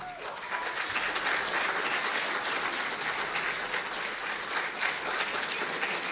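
An audience applauding, steady clapping from many hands that swells in about half a second in and keeps going.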